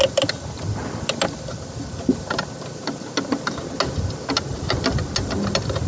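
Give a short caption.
Irregular clicks and taps of hands handling a small plastic LCD screen and its cable connectors.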